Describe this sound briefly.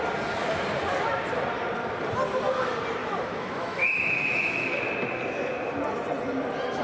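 Ice hockey game sounds in an indoor rink: voices, with sticks and the puck clacking and banging against the boards.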